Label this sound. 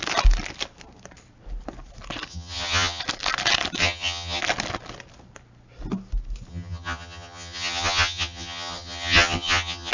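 card pack wrapper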